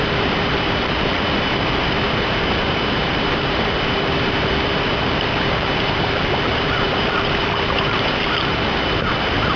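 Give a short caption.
Steady outdoor background hiss on a boat on the water, broken by a few sharp clicks and faint short chirps.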